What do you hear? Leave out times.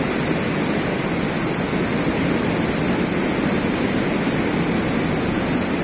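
Muddy floodwater rushing fast and turbulent past a concrete railing, a loud steady rushing with a thin high hiss above it.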